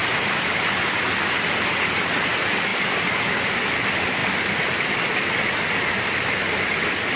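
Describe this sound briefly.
Small mountain stream rushing and splashing over rocks in a steady, unbroken flow.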